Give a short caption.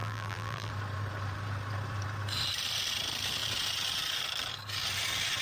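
Wood lathe running with a steady low hum while a tool scrapes the spinning wood in spells of hissing noise.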